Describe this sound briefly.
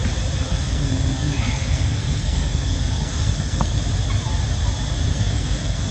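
Steady high-pitched chorus of insects.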